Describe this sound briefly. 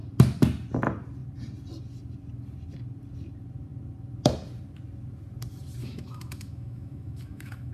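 Stainless steel mixing bowl knocking on a kitchen worktop as it is handled: sharp knocks.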